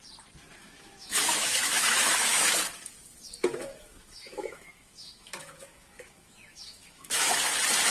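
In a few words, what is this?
pouring water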